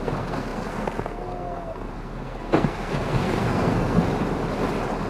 Ulleung-eup foreshore - Ulleung-do foreshore
at the edge of an ancient volcano that rises sharply from the East Sea